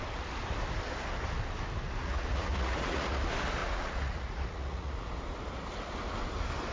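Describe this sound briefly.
Small surf breaking and washing up the sand and over low rocks at the water's edge.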